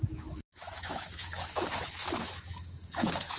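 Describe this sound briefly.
Pond water splashing and sloshing in irregular surges as a fishing net is dragged through the shallows and lifted by hand.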